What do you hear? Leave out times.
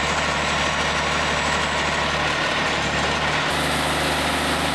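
Wood-Mizer LT40 Wide portable sawmill running steadily, its engine driving the band blade through a squared log.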